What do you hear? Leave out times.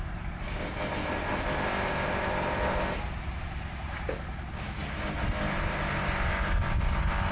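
Engine of a small flatbed truck running as it drives slowly on a dirt road with a mini bulldozer loaded on its back, heard as a continuous low rumble with irregular surges.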